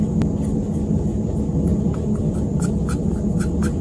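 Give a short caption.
Steady low machine hum.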